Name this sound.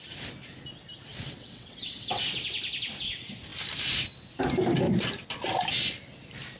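birds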